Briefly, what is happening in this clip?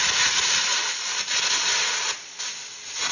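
A steady, loud hiss, strongest in the high range.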